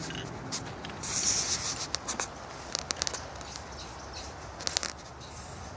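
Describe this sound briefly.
Aerosol spray-paint can spraying onto a wall in short hisses.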